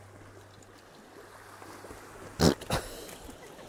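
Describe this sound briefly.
Sea washing gently over rocks.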